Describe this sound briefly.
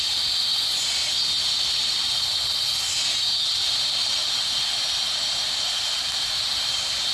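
Forest insects droning steadily at a high pitch.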